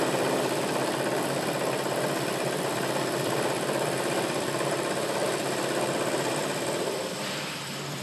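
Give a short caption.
Vertical milling machine running with an end mill face-milling a metal workpiece: a steady machine hum with several held tones.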